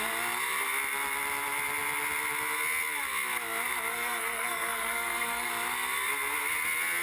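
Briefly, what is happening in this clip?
Small open-wheel race car's engine heard on board while driving.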